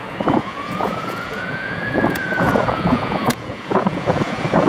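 Ambulance siren wailing in a slow rise and fall of pitch, one sweep lasting about three seconds, with the next sweep beginning near the end.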